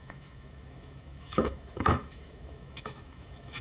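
Two short knocks on the wooden model boat hull, about half a second apart, the second the louder, followed by a few faint ticks.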